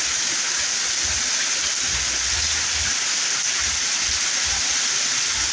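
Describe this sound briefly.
Heavy rain pouring down steadily onto roofs and a flooded street, with muddy runoff water streaming along the road. Irregular low rumbles come and go underneath.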